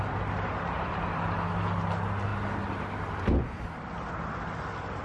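Steady low hum of a vehicle engine running, then a single car door slammed shut about three seconds in.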